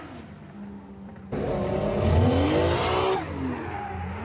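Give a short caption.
Drift cars' engines revving hard, rising and falling in pitch as they slide sideways through the corners, with tyres squealing.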